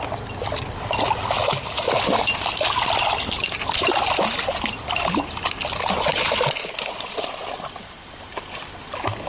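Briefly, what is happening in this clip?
A puppy paddling and splashing through shallow water in several bouts, with quieter spells between them.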